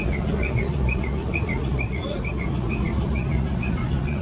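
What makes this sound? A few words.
bird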